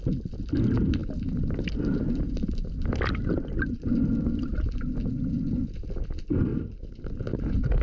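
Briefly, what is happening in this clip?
Water gurgling and sloshing.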